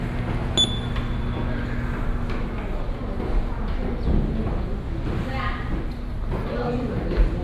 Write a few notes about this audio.
in the station platform, Frog sound